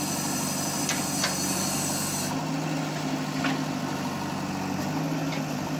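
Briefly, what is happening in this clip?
JCB backhoe loader's diesel engine running at a steady speed while the rear backhoe digs a trench.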